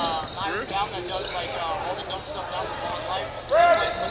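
A basketball being dribbled on a hardwood gym floor during play, heard at a distance with the gym's echo. Short squeaking tones come and go throughout.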